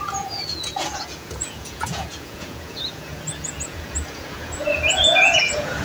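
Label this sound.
bird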